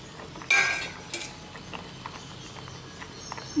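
Stainless steel utensils against a steel cooking pot: one sharp metallic clink that rings briefly, about three-quarters of a second in, then a lighter tap and a few small ticks, over a faint steady background.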